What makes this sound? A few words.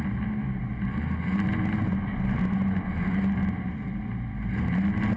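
car engine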